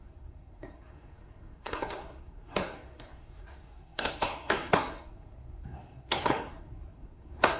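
A 17 mm spanner clicking and scraping on a motorcycle rear indicator's mounting nut as it is tightened: about eight short, sharp metallic clicks in irregular groups, the loudest near the end.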